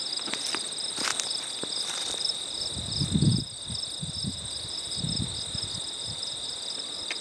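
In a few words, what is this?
insects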